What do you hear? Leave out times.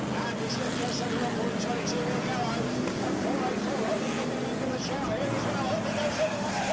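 Several BriSCA F1 stock cars' big V8 engines racing round the track: a continuous loud wash of engine notes rising and falling as the cars pass, with scattered sharp clicks.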